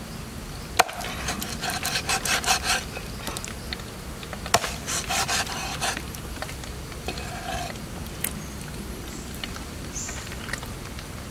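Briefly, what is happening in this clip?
Cleaver chopping eel on a wooden chopping board: about nine sharp knocks at irregular intervals, with scraping and rubbing of the blade and the flesh against the board between chops.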